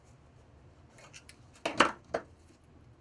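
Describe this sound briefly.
Long-nose pliers clicking and clinking on stainless steel wire and metal bars as a nose loop is bent in the wire.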